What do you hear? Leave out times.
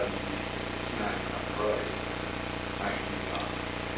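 A man's voice praying, faint and distant, in short scattered phrases over a steady hum and hiss.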